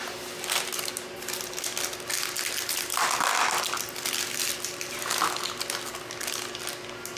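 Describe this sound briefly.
Crinkling and rustling with light clicks from food handling: gloved hands working at a paper-lined baking tray while placing chocolate balls on baked cookies.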